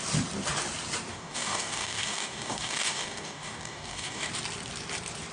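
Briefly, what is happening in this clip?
Thin plastic bag crinkling as it is handled.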